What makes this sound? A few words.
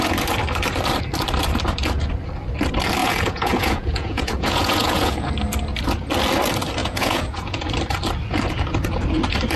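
vinyl sticker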